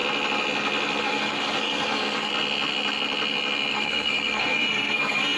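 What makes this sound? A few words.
milling machine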